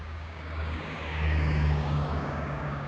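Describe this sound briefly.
Cars driving past on the street.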